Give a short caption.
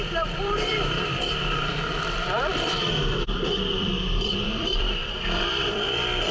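Yamaha YZ250 two-stroke motocross bike engine running at idle, a steady low rumble, with muffled voices over it.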